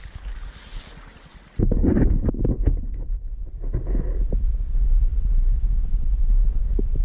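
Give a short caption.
Wind buffeting an outdoor microphone.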